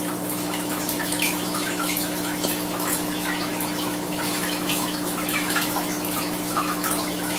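Water dripping and trickling in a paludarium, many small irregular splashes, over a steady low hum from the tank's equipment.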